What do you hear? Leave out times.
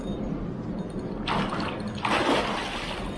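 Fishing reel being cranked to retrieve a lure through river water.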